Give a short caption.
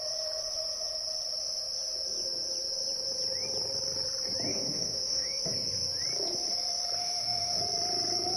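A steady, high-pitched insect chorus.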